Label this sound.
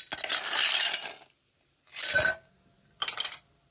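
ice cubes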